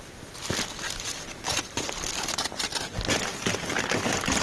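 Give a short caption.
Aluminium foil crinkling and rustling as it is handled and folded.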